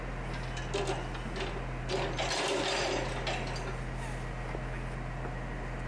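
Railway semaphore signal arm being raised from the stop to the clear position. A few clicks from the mechanism come first, then a louder clatter and creak about two and a half seconds in as the arm swings up, over a steady low hum.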